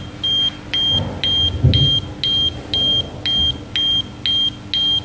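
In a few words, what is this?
alarm buzzer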